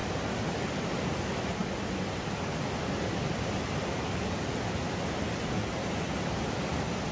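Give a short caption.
Rocky mountain stream rushing over small rapids.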